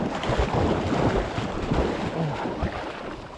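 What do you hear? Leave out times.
Dry grass and brush rustling and swishing in uneven surges, with crackles, as a hunter pushes through cover on foot.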